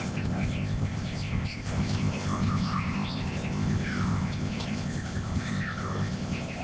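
Small birds chirping repeatedly over a steady low hum.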